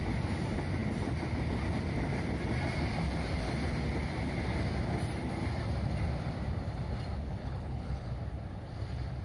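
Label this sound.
train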